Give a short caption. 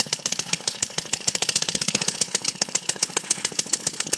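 The 2-horsepower, water-cooled two-stroke Evinrude engine of a circa-1920 Merry Garden Auto Cultivator running steadily on its own, each firing a sharp, evenly spaced pop.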